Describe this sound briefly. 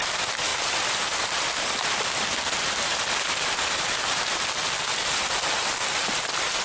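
Steady rain falling: a dense, even patter with a few sharper, louder drop ticks scattered through it.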